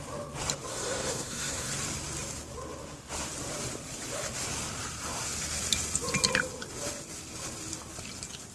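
Black inkjet cartridge's foam sponge being squeezed and rubbed in a bowl of water by a plastic-gloved hand: faint wet squishing and crackle, with a few small clicks about six seconds in, as the dried ink is washed out of the sponge.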